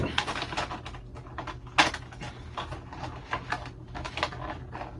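Clear plastic blister packaging being handled and pried at: a sharp crack at the start and another about two seconds in, with many small clicks and crinkles in between.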